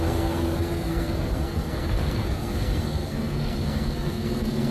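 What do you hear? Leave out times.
Jeep engine running while driving, its pitch shifting up and down over the stretch.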